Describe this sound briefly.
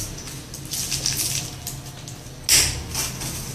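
A small blade slitting the packing tape on a cardboard box, with irregular scratchy crackling as it cuts.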